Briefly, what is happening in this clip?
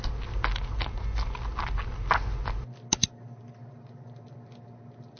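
Eating at a table: scattered clinks of utensils and dishes, with chewing and crunching.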